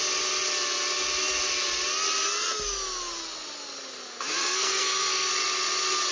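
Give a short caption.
Corded electric chainsaw cutting through logs.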